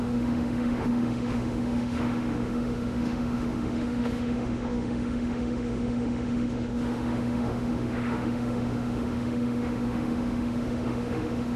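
Steady low electrical hum running unchanged, with a few faint brief sounds over it.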